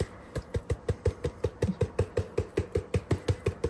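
Spice jar of dried parsley flakes being shaken over food: a quick, even run of light rattling taps, about six or seven a second.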